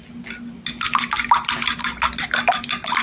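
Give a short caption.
A fork beating raw eggs in a glass bowl, clinking against the glass: a few quick strokes, a short pause.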